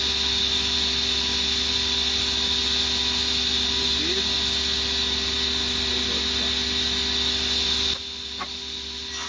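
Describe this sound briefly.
Table saw running at speed with a steady high whine.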